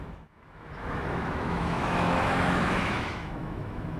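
A car passing by on the road: its noise swells to a peak and fades away over about three seconds.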